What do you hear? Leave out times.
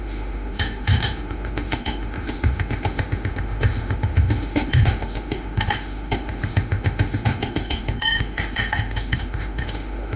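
Metal spoon stirring thick cake batter in a glass bowl, knocking and clinking against the glass sides in an irregular run of clinks.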